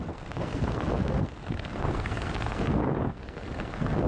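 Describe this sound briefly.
Wind rushing over a camera microphone carried under an open parachute canopy: a rough, loud rush that drops off briefly a couple of times, with no engine heard.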